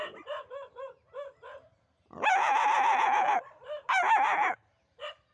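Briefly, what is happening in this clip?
Barking: a run of about ten loud, evenly spaced, high yelping barks.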